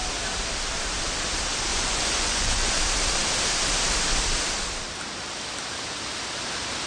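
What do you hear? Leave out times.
Wind rushing through the forest trees, with gusts buffeting the microphone as a low rumble.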